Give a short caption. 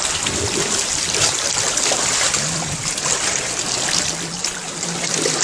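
Shallow seawater washing and lapping against coral rocks at the shoreline, a steady watery hiss.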